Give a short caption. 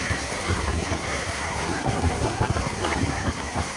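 Wind buffeting the microphone on a moving motorbike, over a continuous low rumble of engine and road noise, with irregular gusts.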